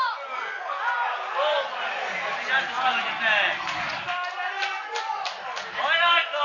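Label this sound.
football players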